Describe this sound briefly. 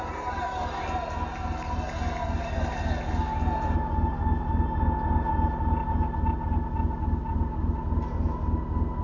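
Film score.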